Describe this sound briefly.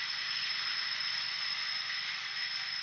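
Steady outdoor evening ambience: insects trilling continuously over an even hiss.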